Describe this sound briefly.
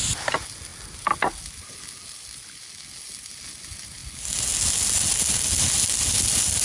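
Raw beef patty sizzling on a hot, oiled flat stone heated over a wood fire.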